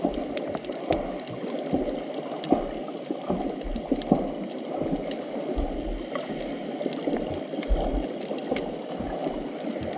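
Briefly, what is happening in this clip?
Underwater sound of shallow surf surging over a sandy seabed.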